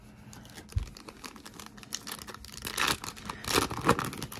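A foil Panini Contenders football card pack being crinkled and torn open by hand, the crackling growing loudest about two and a half to three and a half seconds in.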